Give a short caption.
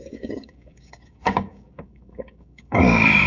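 A man drinks ramen broth from a paper cup with quiet sipping and a click of a swallow.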